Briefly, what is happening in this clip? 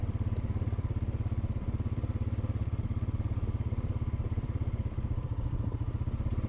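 Honda TRX-420 ATV's single-cylinder four-stroke engine running steadily while riding over a rocky trail, heard close up from the handlebars.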